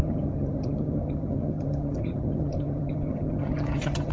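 Steady low rumble of a parked car's engine running, heard from inside the cabin, with a few faint small clicks.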